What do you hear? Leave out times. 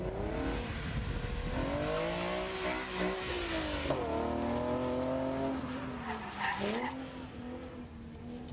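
Car engines on a tight cone course, revving up and dropping back again and again as the car accelerates and slows between turns.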